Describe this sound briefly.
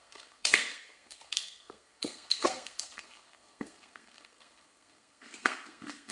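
A vintage model toy Corvette crushed and ground under heavy combat-boot soles against a board.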